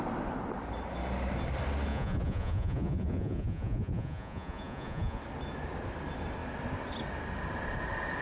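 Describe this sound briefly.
LNER express passenger train passing over the crossing at speed.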